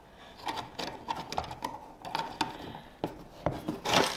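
Irregular small clicks and ticks of a screwdriver driving a screw through a plastic fan clip into the Hyper 212's cooling fan, with one louder brief scrape about four seconds in as the fan is handled.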